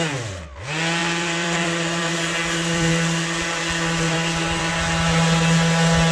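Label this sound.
palm sander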